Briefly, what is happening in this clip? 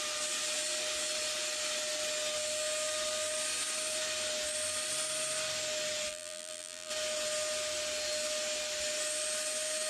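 Vacuum cleaner with a hose, switched on: its motor whine rises quickly to a steady pitch over a loud rush of suction.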